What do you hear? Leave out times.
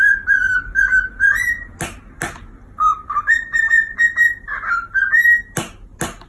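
Lutino cockatiel whistling a tune in three phrases, with a few sharp clicks between them.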